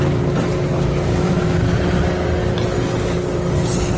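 Thick strawberry condensed-milk sweet being stirred in a pan on a gas burner: soft scraping of the spatula and bubbling of the cooking mixture over a steady low hum, with a short hiss near the end.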